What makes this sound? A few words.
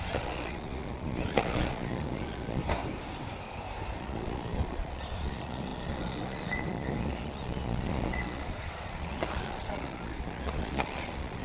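wind noise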